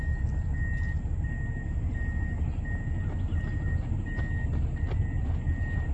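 Outdoor ambience: a steady low rumble, with a faint high-pitched tone pulsing on and off about every two-thirds of a second.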